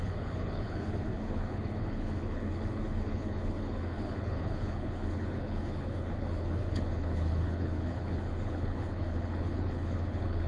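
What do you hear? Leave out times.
John Deere 7800 tractor's six-cylinder turbo diesel engine running steadily with a deep, even drone, heard from inside the cab.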